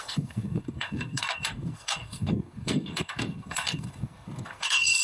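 Metal tubing and chain-link of a dog kennel frame clanking and knocking as it is handled and loosened, a run of sharp knocks. Near the end a louder clang leaves a metal tube ringing.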